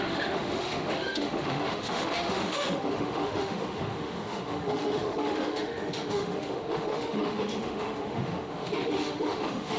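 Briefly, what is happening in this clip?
Running noise heard inside a JR West 227 series electric train: a steady rumble with wheels clicking over the rail joints.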